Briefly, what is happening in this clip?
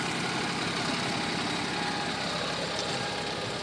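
Massey Ferguson 241 DI tractor's three-cylinder diesel engine running steadily under load while pulling a rotavator through the soil.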